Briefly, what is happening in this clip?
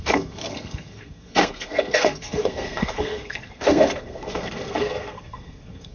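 Thick sewage sludge squelching and sloshing as a short wooden-handled spade scrapes and scoops it out of a root-choked manhole, with irregular sharp knocks and scrapes of the blade.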